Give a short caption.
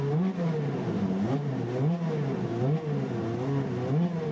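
Ferrari 430 Scuderia 16M's V8 revved in neutral at a standstill. Two longer revs.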